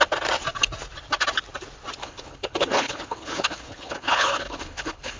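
Old screwdriver tip, used as a scribe, scraping along a sheet-steel panel to mark a cut line around a clamped patch: faint, irregular scratching strokes with small clicks.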